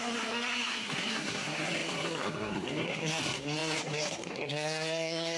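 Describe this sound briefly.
Rally car engines accelerating hard on a wet gravel stage, pitch climbing and dropping through the gears over several short cut-together passes.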